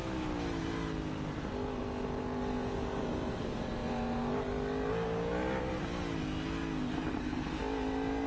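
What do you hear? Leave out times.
2018 Yamaha R1 sportbike's 998 cc crossplane inline-four engine under way, heard from the rider's seat. Its pitch climbs and falls again and again as the rider opens the throttle, shifts up and rolls off.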